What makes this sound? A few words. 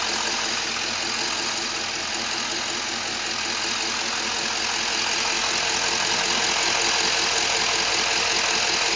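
diesel engine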